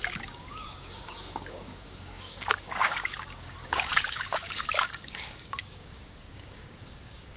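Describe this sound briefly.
Hands splashing and swishing in shallow puddle water while washing tomatoes and ginger root, in irregular bursts of splashes with trickling and dripping between them.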